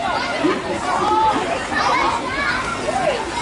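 Children's voices chattering and calling out, with no clear words, in short rising and falling snatches.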